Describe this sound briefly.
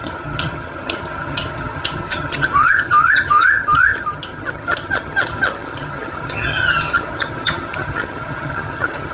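Indian ringneck parakeets calling.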